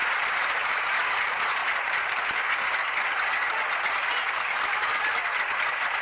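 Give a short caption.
A large crowd applauding steadily.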